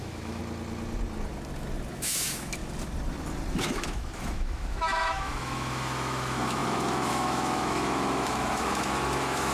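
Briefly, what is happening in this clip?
6x6 Praga trial truck's engine revving hard in repeated swells, its pitch rising and falling as it claws up steep off-road banks.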